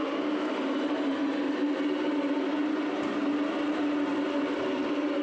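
Kohler Wellworth toilet tank refilling through its float-ball ballcock fill valve: water rushing with a steady, unchanging hum.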